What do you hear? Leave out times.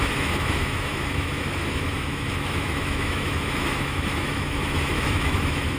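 Motorcycle cruising at a steady speed: a constant rush of wind over the camera's microphone, with the engine running steadily underneath.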